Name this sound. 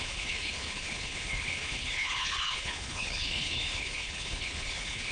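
animal call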